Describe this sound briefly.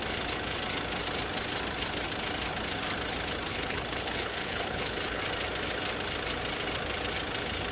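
Electric level-crossing warning bells ringing steadily and rapidly while the crossing is closed, the signal that a train is approaching.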